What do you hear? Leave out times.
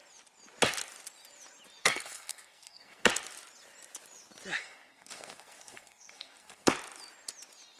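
Heavy forged felling axe (the 1850 g Марал 2 on a 75 cm handle) chopping into a standing tree trunk.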